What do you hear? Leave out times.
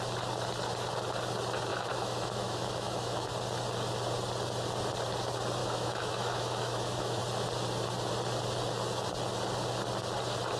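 Steady hiss and low hum of an old optical film soundtrack, with scattered faint crackles and clicks.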